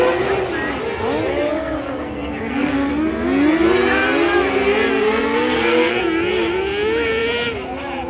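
Several quarter midget race cars' small engines running together on a dirt oval. Their pitches rise and fall and cross one another as the cars lap.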